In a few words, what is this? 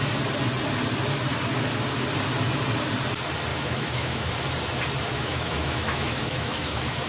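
shower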